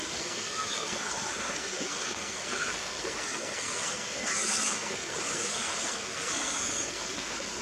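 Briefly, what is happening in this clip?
Shallow creek water running, with the RocHobby 1:18 Unimog RC truck's 55T electric motor and metal axle gears whining in repeated short high-pitched bursts as it is driven over the creek stones.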